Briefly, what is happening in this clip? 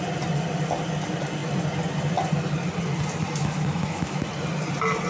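Chopped onion frying in mustard oil in a kadhai, a steady low sizzle with a low hum under it, with light clicks of garlic, ginger and chillies dropped into a steel grinder jar.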